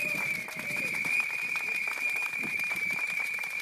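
Crowd applauding, with dense clapping, under one loud, steady high-pitched whistle-like tone held throughout.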